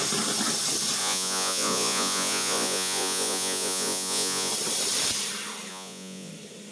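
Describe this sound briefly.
Plasma cutting torch on a portable CNC gantry cutting steel plate: a steady hiss of the arc and its gas jet.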